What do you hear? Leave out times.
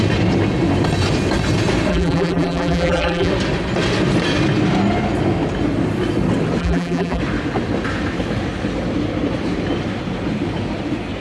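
Freight train's tank cars rolling past, their wheels clicking over rail joints with a heavy rumble.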